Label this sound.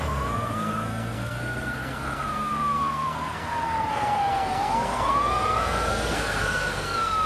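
siren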